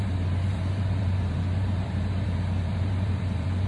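A steady low hum under a faint, even hiss.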